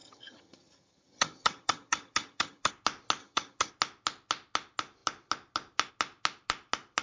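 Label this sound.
hammer on anvil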